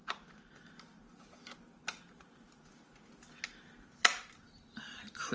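A few scattered sharp clicks and taps of a hard plastic drive adapter tray and SSD being handled, the loudest about four seconds in. A man's voice starts up near the end.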